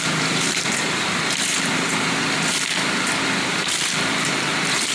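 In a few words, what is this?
water fountain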